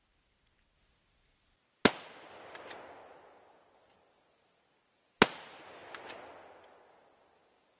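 Two hunting rifle shots about three and a half seconds apart, each a sharp crack followed by a rolling echo through the woods that dies away over about two seconds.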